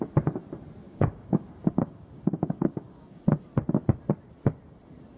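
A fireworks display: about twenty booming bangs from aerial shells bursting, coming irregularly and often several in quick succession.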